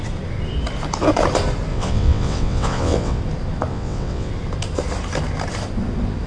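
Paperboard packaging of a tablet box being handled: light rustles, taps and clicks as the cardboard inserts are slid and pressed into the box, with a sharper click about one and a half seconds in, over a low steady background hum.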